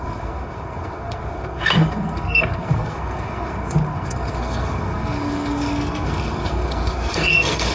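Metal clanks from the firebox door of a Greenwood outdoor wood boiler being unlatched and swung open: a sharp clank about one and a half seconds in with a short metallic ring after it, and another ringing clank near the end.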